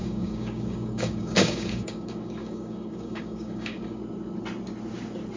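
A sharp knock about a second in, with a softer one just before it and a few faint clicks later, over a steady low hum.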